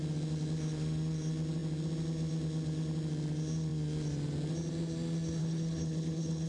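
HT-FPV quadcopter's electric motors and propellers in flight, a loud steady buzzing hum heard close up from the camera mounted on the craft. The pitch dips and rises slightly about four and a half seconds in as the throttle changes.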